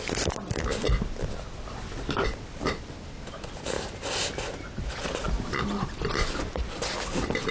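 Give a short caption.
Small dog tussling with a pink toy pig on a sofa: irregular scuffling and short, uneven bursts of noise.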